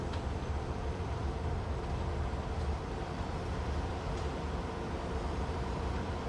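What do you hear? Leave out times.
Off-road vehicle engine running steadily at low crawling speed on a dirt trail, as a low hum.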